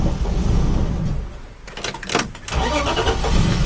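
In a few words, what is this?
car engine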